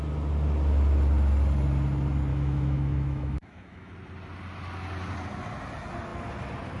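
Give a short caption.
Diesel engines of Kenworth cabover trucks approaching and passing, in three short clips.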